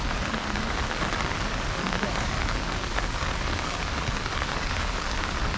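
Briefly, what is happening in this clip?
Steady rain falling: an even hiss with scattered sharp ticks of single drops.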